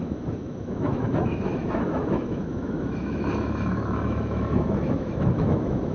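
Suzuki scooter being ridden: its small engine running under road and wind noise, with a steadier low hum from about three and a half to five seconds in.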